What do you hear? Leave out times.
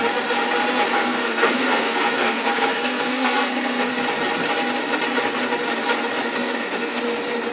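Electric blender blending a drink, its motor running at a steady high speed with a churning whir.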